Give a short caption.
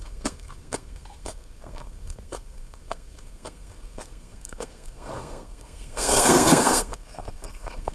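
Close-miked chewing of instant ramyun noodles: a long run of sharp, wet mouth clicks and crunches.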